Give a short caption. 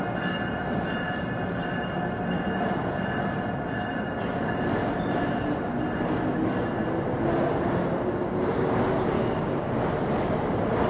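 Amtrak AEM-7 electric locomotive and its coaches passing close by: the locomotive's electric whine.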